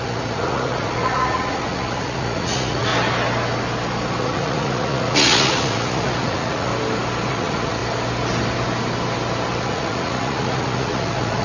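R143 subway train standing in the station with a steady low hum, broken by short hisses of air from its pneumatic brake system: a faint one about two and a half seconds in and a sharp, louder one a little past halfway.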